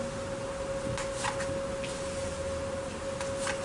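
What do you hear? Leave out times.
Tarot cards being dealt onto a velvet-covered table: faint, scattered light taps and slides as each card is laid down. A steady faint high tone hums underneath throughout.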